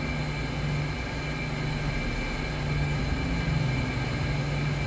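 Hot-air rework gun blowing steadily on a metal heat sink, a continuous airy rush with a low hum that wavers in pitch.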